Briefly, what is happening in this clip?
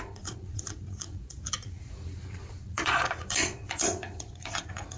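Ratchet wrench on a 16 mm spark plug socket clicking in short runs as the spark plugs are unscrewed from a Toyota Camry's four-cylinder engine.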